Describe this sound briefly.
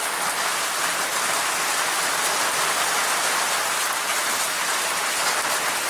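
Steady rain falling, an even, dense hiss of drops that holds throughout.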